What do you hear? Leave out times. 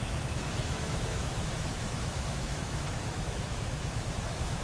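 Steady rush of floodwater across a road as cars, a van and motorbikes drive through it, over a low rumble.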